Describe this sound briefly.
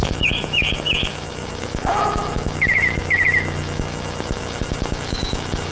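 Short bird-like chirps and quick trills, a few at a time, over a steady low hum, with irregular sharp clicks throughout.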